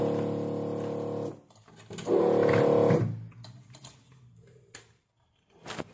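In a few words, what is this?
desoldering pump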